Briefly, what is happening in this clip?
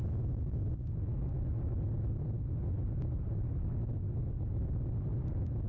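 Steady wind rumbling on an outdoor nest-camera microphone, a deep, loud noise with scattered faint clicks.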